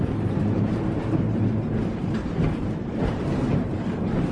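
1904 Brill electric streetcar running on its track, heard from inside the wooden car: a steady rumble with a low hum that fades out partway through, and a few sharp clicks from the wheels and body near the middle.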